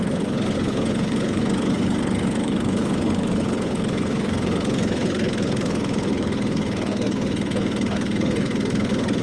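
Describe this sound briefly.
Riding lawn mower engine running steadily as it mows through long grass.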